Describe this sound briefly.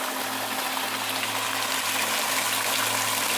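Water pouring steadily out of the open end of an old rusted iron pipe and splashing onto rocks in a brook. A steady low hum sits beneath the splashing.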